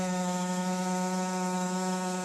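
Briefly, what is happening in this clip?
Holzfforma G660 two-stroke chainsaw, a Stihl MS660 clone, running at full throttle as its chain rips through Eastern red cedar on a chainsaw mill.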